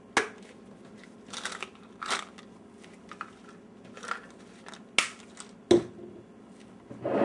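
Things being handled and knocked about on a kitchen counter: a scattered series of sharp knocks and clacks, then a crinkly rustle lasting about a second near the end.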